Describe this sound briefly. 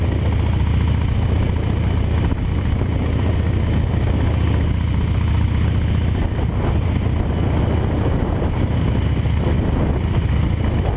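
Harley-Davidson V-twin engine running steadily at cruising speed, with wind buffeting the microphone.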